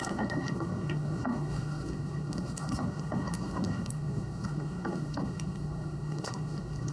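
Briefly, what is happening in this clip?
Scattered small clicks and wet squishing from chicken curry being stirred and lifted with a silicone spatula in a metal pot, over a steady low hum.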